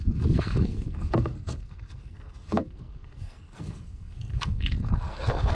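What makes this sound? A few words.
kayak paddle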